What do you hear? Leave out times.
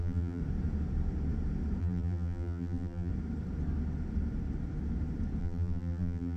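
Cabin noise inside a Boeing 787-9 taxiing: a steady low rumble from its Rolls-Royce Trent 1000 engines at taxi power, with a faint steady hum above it.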